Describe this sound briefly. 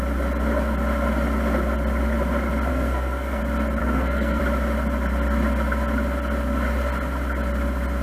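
Motor cruiser's engine running steadily at constant low speed under way: an even drone with a strong low rumble and a few steady tones above it.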